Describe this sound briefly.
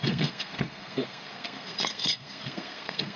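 Metal hand tools and hub parts clinking and tapping now and then while a sidecar wheel hub is worked on by hand. Short sharp clicks come in small clusters.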